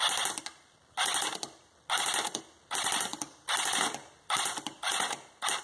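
Airsoft electric gun (AEG), plausibly the Lancer Tactical, firing about eight short full-auto bursts. Each burst is a quick rattle of a few shots, roughly one burst a second.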